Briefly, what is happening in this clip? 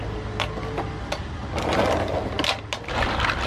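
Mussel shells clicking and clacking as they are dropped one by one into an aluminium basin of water, with small splashes.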